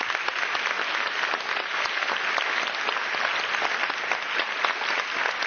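Audience applauding steadily: a dense spatter of handclaps.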